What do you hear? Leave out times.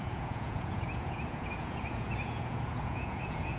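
Outdoor ambience: small birds chirping and twittering again and again over a steady low rumble.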